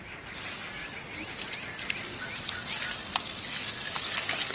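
Bush ambience with an insect chirping in a steady rhythm, about two short high chirps a second, joined in the middle by quicker, fainter rising chirps. A few scattered soft clicks sound over it.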